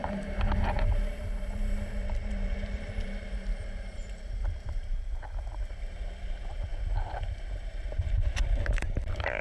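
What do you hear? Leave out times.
Sound recorded underwater: a low muffled rumble of water against the camera.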